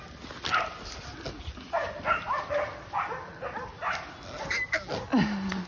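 Hunting dogs barking in short, scattered calls, with one longer call about five and a half seconds in that drops in pitch and holds low.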